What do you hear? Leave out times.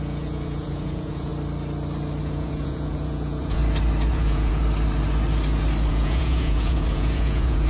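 Engines running steadily, in joined clips: first the newly fitted motor of a water pump running and spraying water.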